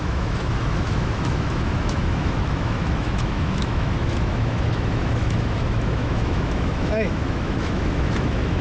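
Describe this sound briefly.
Steady rushing of a shallow river running over rocks and rapids, with a low rumble that swells and eases several times.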